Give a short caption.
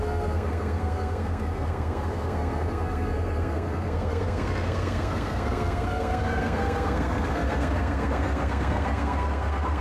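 EMD GP38-2 and GP40-2 diesel locomotives throttling up to switch the yard: a deep engine drone.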